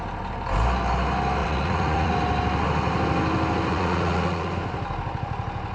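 Vehicle engine running with a fast, even low chugging. It starts abruptly and gets louder about a second in.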